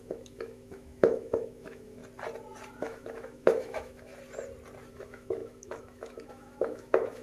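Hands tossing and pressing pieces of catfish in dry flour in a plastic basket, coating them for frying: irregular soft thumps and rustles. A steady low hum runs underneath.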